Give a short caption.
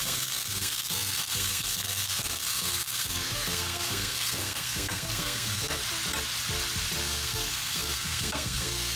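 Chopped bacon sizzling as it fries in a stainless steel pan, a steady hiss.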